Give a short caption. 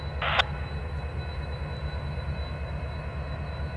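Norfolk Southern freight's diesel locomotives running with a steady low rumble as the train starts to pull out.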